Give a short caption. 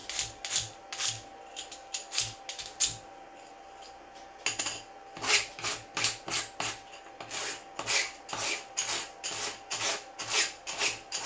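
Hand file scraping back and forth on a 3D-printed plastic bearing ring, cleaning the part up after printing.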